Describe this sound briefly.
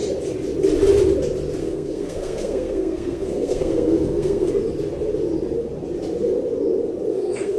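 Domestic Andhra pigeons cooing continuously, several birds overlapping, with a few short knocks now and then.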